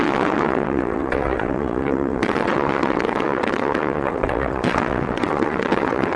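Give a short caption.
Aerial fireworks display.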